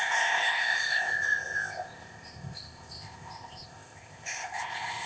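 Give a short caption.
A rooster crowing.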